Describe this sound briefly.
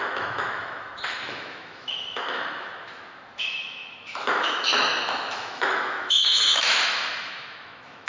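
Table tennis rallies: the ball clicking off paddles and the table in quick succession, each hit with a short ringing echo, with brief pauses between points.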